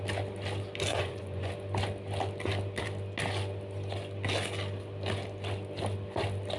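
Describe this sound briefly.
Plastic paddle stirring thick fritter batter in a plastic bowl, with irregular knocks and wet scrapes as it hits the bowl's sides.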